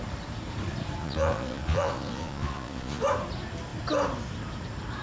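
A dog barking off-screen, four short barks spread over a few seconds, with a sharp click near the end.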